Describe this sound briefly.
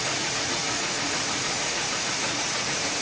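Steady machine hum with a constant hiss, unchanging and without any stitching rhythm.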